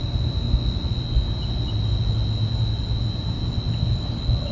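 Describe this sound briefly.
Steady high-pitched chorus of night crickets, one unbroken trill, with a low rumble underneath.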